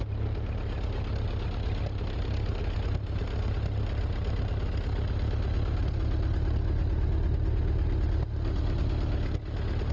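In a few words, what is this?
truck engine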